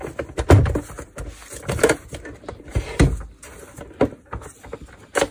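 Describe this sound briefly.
Hard plastic vacuum cleaner housing parts (Makita VC2512L) being handled and fitted together.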